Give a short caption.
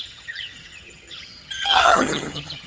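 Horses calling.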